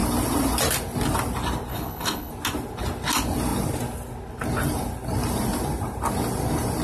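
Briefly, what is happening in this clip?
A freshly oiled Bernette overlock (serger) machine running, its motor humming steadily with a few short stops along the way. A few sharp clicks stand out over the hum.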